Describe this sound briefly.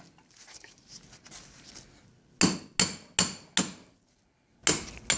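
Hammer blows on an old socket extension used as a drift, driving the top pin out of a 1978 Johnson 115 HP outboard's stern bracket.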